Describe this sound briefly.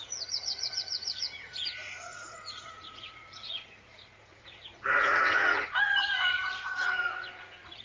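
Farmyard ambience of chickens and small birds calling throughout.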